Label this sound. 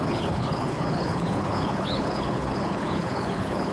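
cricket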